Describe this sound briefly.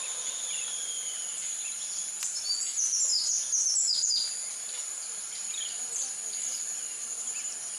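A steady high-pitched drone of tropical insects.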